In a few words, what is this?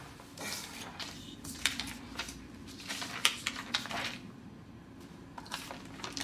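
paper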